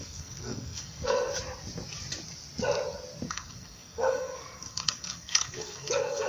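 A dog barking faintly, four calls spaced a second or so apart, over a steady low rumble.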